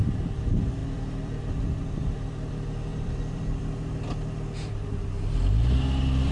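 Jeep Cherokee XJ engine idling steadily, then revving up about five and a half seconds in, its pitch rising.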